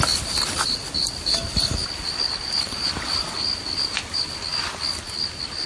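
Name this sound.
insect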